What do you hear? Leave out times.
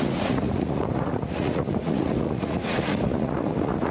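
Sea surf breaking and washing over shoreline rocks.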